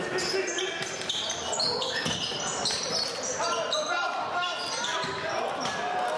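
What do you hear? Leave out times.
Sounds of an indoor basketball game: sneakers squeaking on the court in many short high chirps, a ball bouncing, and the voices of players and crowd.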